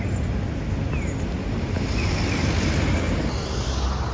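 Outdoor street ambience: a steady low wind rumble on the microphone, with the noise of a passing vehicle swelling and fading in the middle.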